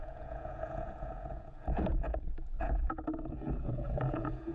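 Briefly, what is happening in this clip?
Muffled underwater sound picked up through a camera's waterproof housing: a constant low water rumble with scattered sharp clicks and knocks.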